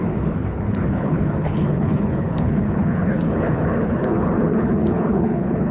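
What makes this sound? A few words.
airplane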